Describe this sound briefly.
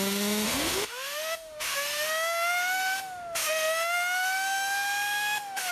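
A whine climbing steadily in pitch over a hiss.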